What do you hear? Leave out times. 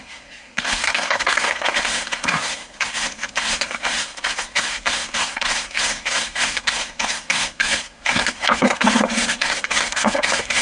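A stiff hand brush sweeping dust and grit off stone, in rapid scratchy strokes.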